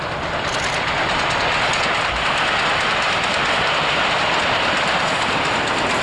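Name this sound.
steam train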